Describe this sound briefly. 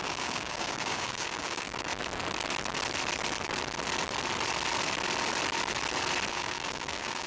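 Motorcycle riding at a steady cruising speed, heard from a bike-mounted camera: wind rush over the microphone mixed with the engine's steady drone, recorded too loud so it sounds harsh.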